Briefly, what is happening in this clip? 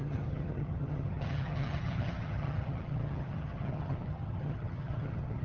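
Double-stack container freight cars rolling past close by: a steady low rumble of wheels on rail.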